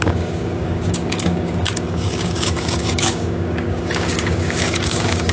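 Comic book, silicone release paper and cardboard boards being handled: scattered crinkles, taps and light clicks over a steady low hum.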